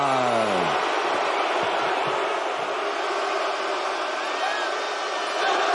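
Ring announcer's long, drawn-out call of the winner's name, falling in pitch and ending a little over half a second in, followed by steady arena crowd noise and cheering.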